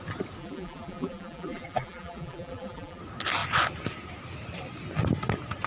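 Steady high-pitched drone of insects at the streamside. A brief hiss about three seconds in, and a few sharp clicks near the end.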